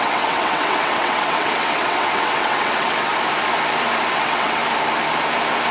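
Light aircraft's piston engine and propeller droning steadily, mixed with wind rushing over the airframe, heard from inside the cockpit in cruise flight.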